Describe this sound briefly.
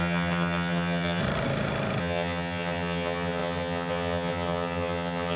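Small outboard motor on a small open boat running steadily, fading as the boat moves away out onto the lake.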